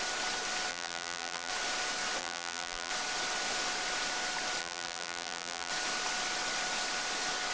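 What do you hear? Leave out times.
Waterfall sound, a steady, unbroken rush, with a continuous pure tone and its octave held beneath it: a 'DNA repair' healing frequency for headphone listening.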